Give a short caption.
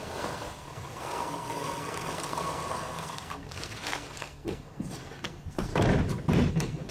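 Masking tape and masking paper being peeled off a freshly painted car body and crumpled: irregular tearing and crinkling, with a few sharp rips.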